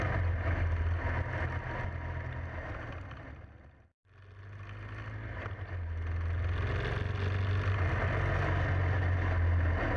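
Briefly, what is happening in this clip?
Motorcycle engine running steadily at road speed with wind rush, heard from onboard the riding bike.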